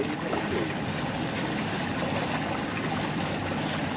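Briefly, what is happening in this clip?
Water rushing and splashing steadily along the hull of a slowly moving boat, with the low, even hum of a Suzuki 350 outboard underneath.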